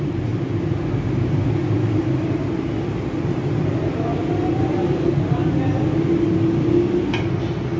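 A steady low mechanical hum, with a faint voice in the background about halfway through and one sharp click near the end.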